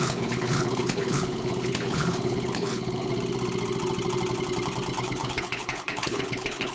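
An engine running with a steady hum, its pitch sagging slightly and its level easing off toward the end.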